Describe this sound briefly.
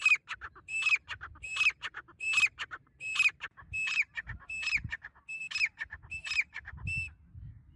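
Grey francolin calling.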